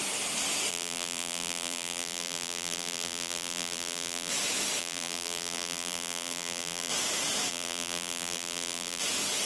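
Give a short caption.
White noise played through an Edifier D12 Bluetooth speaker: a loud, steady hiss. Its tone shifts several times as the front grille is held in front of the drivers and taken away again, showing how the grille colours the speaker's sound.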